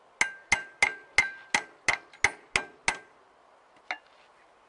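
Hammer striking the steel of a T-25 tractor's rear wheel hub: nine quick, ringing metal-on-metal blows, about three a second, then one lighter knock a second later.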